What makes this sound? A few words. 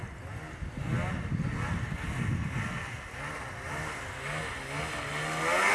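snowmobile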